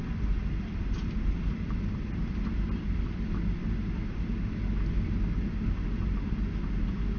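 Cabin noise of a Boeing 737-800 taxiing, heard from a seat over the wing: a steady low rumble of its CFM56-7B engines and the wheels rolling on the taxiway.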